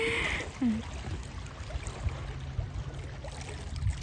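A short vocal sound in the first second, then steady low wind rumble on the microphone with faint water lapping against the shore rocks.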